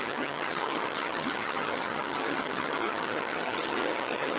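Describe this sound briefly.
Steady rushing of running water, like a flowing stream, laid in as a background sound track.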